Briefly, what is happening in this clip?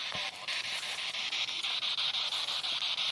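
Spirit box radio scanning through stations: a steady hiss of static chopped by rapid, even clicks as it hops from frequency to frequency, with brief snatches of sound that the investigators caption as a man's voice.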